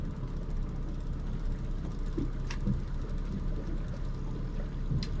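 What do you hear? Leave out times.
Boat's outboard motor running steadily at low trolling speed, a constant low hum with water and wind noise over it and a few light clicks.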